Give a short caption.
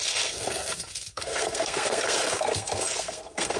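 Metal costume jewelry clinking and jangling as pieces are rummaged through by hand.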